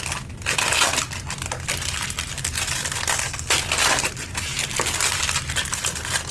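Foil trading-card pack wrappers being torn open and crinkled by hand: an irregular crackling with a few sharper snaps.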